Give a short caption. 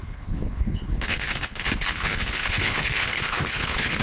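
High-voltage disconnect switch opening under load, drawing an electric arc between its contacts.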